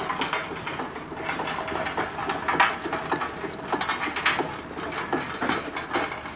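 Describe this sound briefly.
Steam traction engine running at low speed: a busy, irregular clanking and clinking of its gearing and motion.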